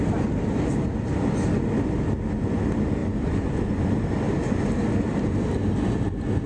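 Steady cabin noise inside an Airbus A320 on final approach: engine and airflow noise, heaviest in the low end, holding at an even level.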